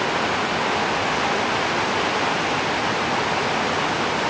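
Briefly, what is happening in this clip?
Steady rain, an even hiss with no separate drops or breaks.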